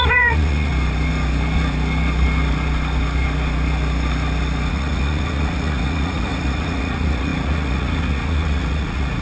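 ATV rolling along a dirt road at low speed, a steady low engine hum with tyre and road rumble. A brief rising-and-falling high call sounds in the first half second.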